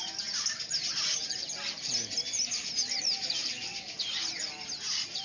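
Many caged birds chirping and twittering at once, a dense overlapping chorus of short high calls.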